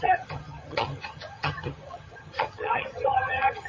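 Distant voices calling out during a soccer match, with several sharp knocks in between, typical of a ball being kicked.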